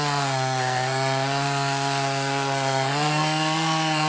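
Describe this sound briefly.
Two-stroke gas chainsaw cutting through a large log at full throttle, its engine note sagging under load and picking back up several times.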